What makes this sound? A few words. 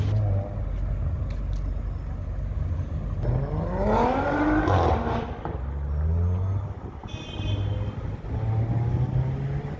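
car engine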